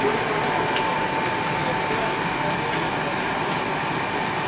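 Inside a Metrowagonmash 81-765 'Moskva-2019' metro car at a station: the steady hum and hiss of the car's ventilation and electrical equipment, with a steady whine and a few faint clicks.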